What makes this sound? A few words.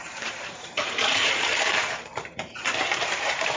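shovel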